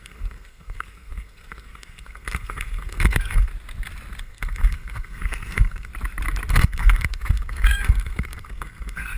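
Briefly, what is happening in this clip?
Bicycle ridden over a bumpy snow-covered trail: irregular knocks and rattles from the bike and tyres over rough ground, over a steady low rumble.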